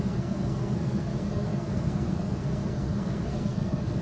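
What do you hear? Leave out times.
Steady low rumble heard from inside the carriage of a Sydney Trains electric suburban train as it runs.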